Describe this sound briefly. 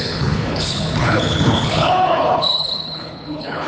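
Basketball bouncing on a hardwood gym floor among players' voices, ringing in a large gym.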